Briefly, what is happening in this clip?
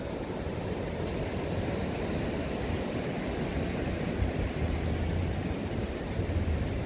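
Ocean surf breaking and washing up a sandy beach: a steady rush of waves.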